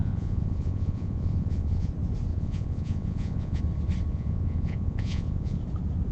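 A stack of baseball trading cards flipped through by hand, each card sliding off the next with a short, crisp tick, about two or three a second, over a steady low hum.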